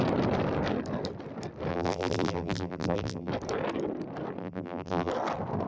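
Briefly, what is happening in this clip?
Strong storm wind buffeting a phone's microphone.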